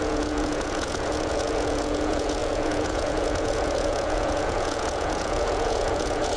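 Inside a carriage of a JR 415 series electric train running at a steady speed: steady wheel-on-rail rumble with a level hum at an even pitch.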